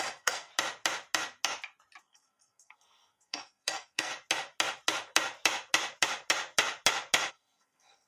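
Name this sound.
hammering nails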